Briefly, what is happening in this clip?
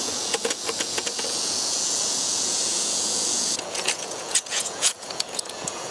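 Metal clicks and clinks of a tripod and its pan head being handled and set up.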